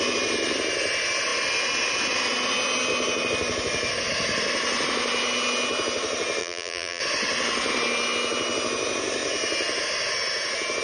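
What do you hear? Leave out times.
Electric hand mixer running, its twin beaters whirring through thick cake batter in a bowl: a steady motor whine that wavers a little in pitch and loudness as the beaters move around the bowl.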